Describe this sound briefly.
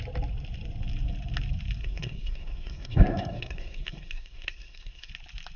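Underwater ambience picked up by a camera under the sea during a spearfishing dive: a steady hiss full of fine crackling.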